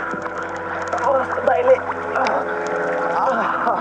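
A woman's wordless vocal sounds and water sloshing around a swimmer close to the microphone, over steady sustained background tones.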